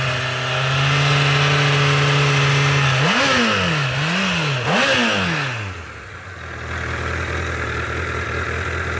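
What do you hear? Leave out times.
2010 Honda CBR1000RR inline-four engine idling steadily.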